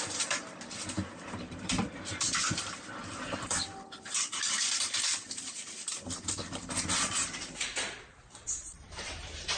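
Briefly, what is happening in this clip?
Window sash being fitted back into its frame: scattered clicks and knocks as it is worked into place.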